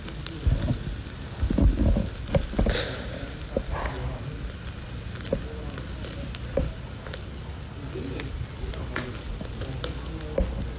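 Chicken wings sizzling over glowing charcoal in a shichirin, with scattered sharp pops and crackles from the grill. A few dull knocks about one and a half seconds in.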